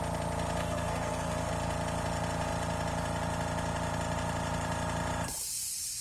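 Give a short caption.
Small airbrush air compressor running with a steady motor hum.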